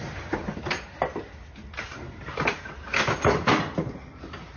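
Furniture and boxes being shifted by hand: a scatter of knocks, clunks and scrapes, with a louder cluster of clatter about three seconds in.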